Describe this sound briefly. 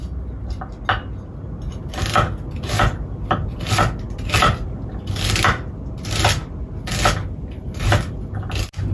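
Kitchen knife chopping celery on a wooden cutting board.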